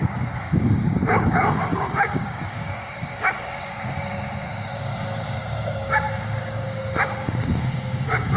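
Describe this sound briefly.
Short animal calls, sounded in scattered groups of quick yelps, over a steady low hum.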